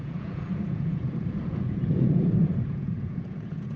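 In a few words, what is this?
background rumble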